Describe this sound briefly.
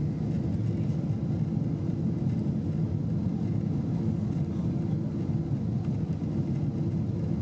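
Steady low cabin roar inside a Boeing 747-8 descending on approach: engine and airflow noise heard through the fuselage, even and unbroken.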